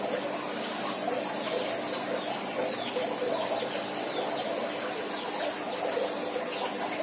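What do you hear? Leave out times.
Kerokan: a coin scraped repeatedly over the skin of a person's back, a soft rasping, with faint high squeaks throughout.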